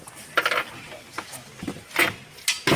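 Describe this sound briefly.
Scattered metallic clicks and knocks as hand tools and seat-mounting bolts are handled at a car seat's metal rails and bracket.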